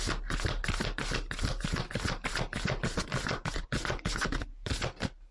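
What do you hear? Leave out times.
A deck of oracle cards being shuffled by hand.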